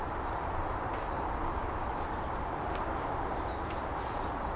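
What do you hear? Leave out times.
Steady outdoor background noise with faint, high bird chirps now and then.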